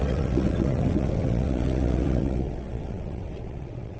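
Powertrac tractor's diesel engine running hard under load as it strains to pull itself and its trolley out of soft mud where it is stuck, easing off about three seconds in.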